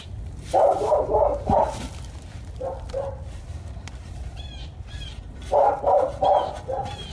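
A dog barking in two volleys of several quick barks, one about half a second in and another about five and a half seconds in, with a couple of softer barks between them.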